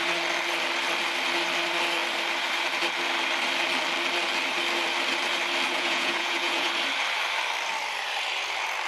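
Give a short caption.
A few clicks.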